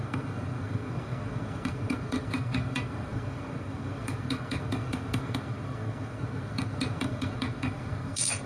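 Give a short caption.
Small hammer tapping lightly and rapidly on a sliced metal tube link against a steel anvil, in short runs of taps with brief pauses between, working around the edge to fold the flared sides over.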